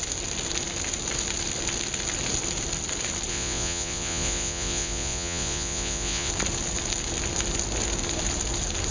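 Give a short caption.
Heavy monsoon rain falling steadily: a dense, even hiss of countless drops, strongest in the treble, with a fine crackle.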